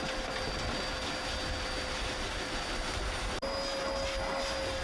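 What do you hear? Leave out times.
Vacuum cleaner running with a steady, slightly wavering motor whine, with irregular knocks and rumbles as the nozzle is worked over surfaces.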